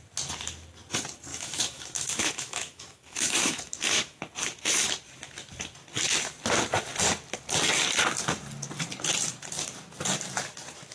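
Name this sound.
plastic wrapping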